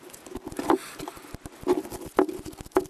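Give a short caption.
Stiff polypropylene broom bristles rustling and crackling under gloved hands as copper wire is threaded and pulled tight around them, with a dense run of small clicks and scratches.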